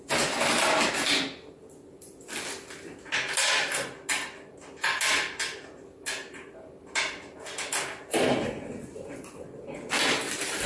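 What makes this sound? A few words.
cordless drill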